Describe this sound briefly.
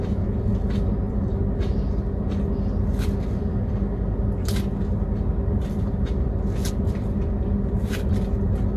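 A man eating salad from a plastic clamshell container: scattered light clicks and scrapes of a fork against the plastic, with chewing, over a steady low hum in a truck cab.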